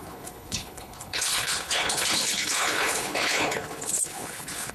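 Keys jangling and a key working a padlock, with metal clinks and rattling from the steel gate's latch as it is unlocked and opened, mostly from a little over a second in to about four seconds.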